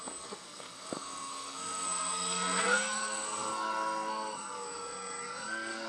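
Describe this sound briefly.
Grayson Hobby GH2217-09 brushless motor spinning a 10x5 propeller on a foam-board RC plane in flight, whining.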